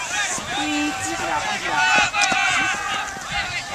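Overlapping shouts and calls from several players and sideline teammates, some of the calls drawn out.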